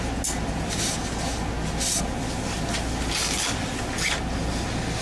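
Inside a JR Central 313 series electric train under way: a steady low rumble and hum, with a few brief rustling noises.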